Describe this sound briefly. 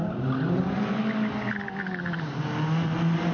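Suzuki Swift rally car's engine being revved hard and dropping off again and again through a tight course, with tyres squealing at times.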